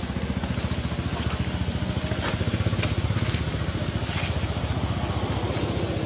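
An engine running steadily nearby with a low, rapid pulse, like a small motorcycle engine idling. Two sharp clicks come near the end.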